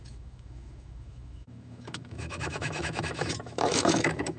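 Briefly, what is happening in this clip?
Hand restoration work on a small Stanley ball peen hammer.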